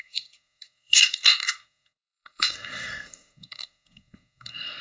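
Aluminium drink can being opened: a few sharp metallic clicks as the pull tab is worked, then a sharp crack and a short hiss of escaping fizz as the can pops open.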